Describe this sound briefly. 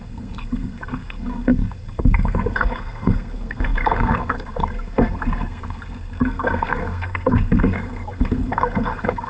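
Water slapping and splashing against the hull of a kayak moving through small, choppy waves, in an uneven run of splashes.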